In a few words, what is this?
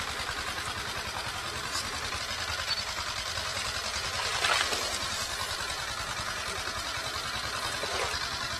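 water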